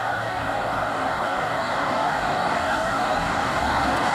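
Steady rush of road traffic, growing slowly louder toward the end.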